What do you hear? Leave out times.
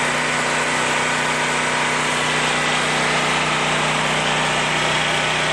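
Predator 8750 portable generator's single-cylinder gasoline engine running steadily under load, powering a whole house.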